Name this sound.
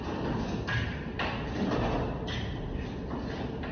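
plastering work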